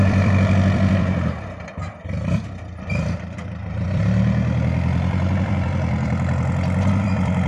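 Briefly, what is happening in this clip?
Kubota L4508DI tractor's diesel engine running under load while its front blade pushes soil.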